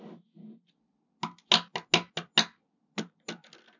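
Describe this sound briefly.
Small magnetic metal balls clicking and snapping together under the fingers as they are pressed into place, in single clicks and quick runs of clicks, with a few dense rattling bursts.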